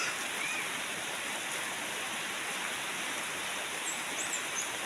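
Heavy rain falling steadily: an even hiss of rain pouring onto the wet ground and puddles.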